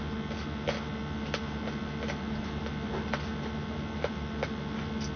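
Close-up eating sounds: a series of short, sharp mouth clicks and smacks from chewing, about one every half second to second. Under them runs a steady hum from a room air conditioner.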